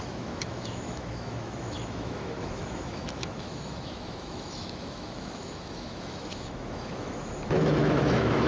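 Outdoor ambience with faint, short high-pitched chirps and a few light ticks. About seven and a half seconds in, a louder rushing noise starts abruptly.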